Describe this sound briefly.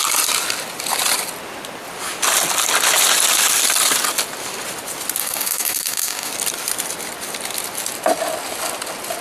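Dry tinder (birch bark and dry grass) being crumpled, torn and packed by hand in a string of irregular crinkling, crackling bursts, with an occasional sharp snap of a twig, while a campfire is being laid.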